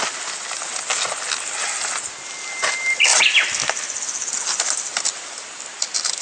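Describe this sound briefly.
A car-mounted side awning being unrolled from its roof-rack case: fabric rustling and flapping with clicks and knocks from its metal bar and fittings.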